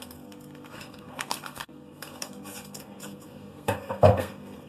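Small foil sachet of dry yeast crinkling as it is handled and cut open with scissors, with a louder rustle and snip about three and a half seconds in.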